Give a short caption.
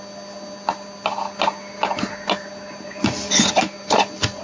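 Irregular small, sharp clicks and taps of metal tweezers handling tiny surface-mount LEDs, tapping against a circuit board and the workbench while soldering.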